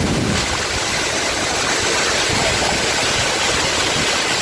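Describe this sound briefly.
Small waterfall and river cascade tumbling over rocks: a steady, continuous rush of water close to the microphone.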